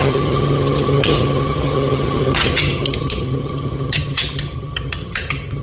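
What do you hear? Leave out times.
Gas burner of a homemade metal-melting furnace running steadily, with irregular sharp crackles and pops from soda cans melting in the molten aluminum.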